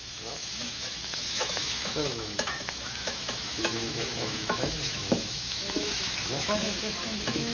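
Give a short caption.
Food sizzling on a flat-top griddle, a steady hiss, with frequent scraping clicks of a spatula working the food.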